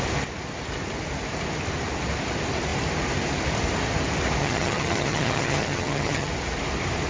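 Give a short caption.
Steady rain falling, a dense even hiss with a low rumble underneath.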